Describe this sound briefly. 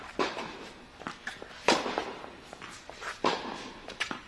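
Tennis balls struck by rackets in a rally on an indoor court.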